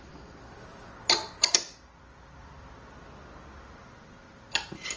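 Wrench clicking on the nut of a motorcycle fork cartridge rod as it is tightened down in a vise: a few sharp metal clicks between one and two seconds in, and two more near the end.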